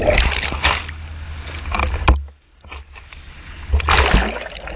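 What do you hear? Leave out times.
A boat's engine running steadily, heard muffled through an underwater camera, with water gurgling and many sharp knocks.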